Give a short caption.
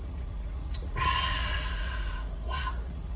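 A person tasting soup from a spoon.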